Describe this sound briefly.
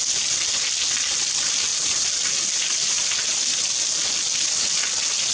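Steady rain falling: an even, unbroken hiss with the patter of many individual drops, no thunder.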